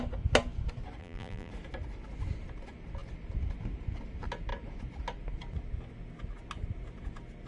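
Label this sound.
heat gun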